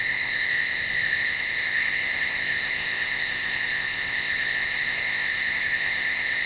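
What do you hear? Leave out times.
Steady night chorus of many calling frogs and insects, a dense, even, high-pitched sound with no pauses.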